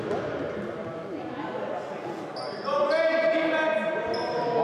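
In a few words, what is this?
basketball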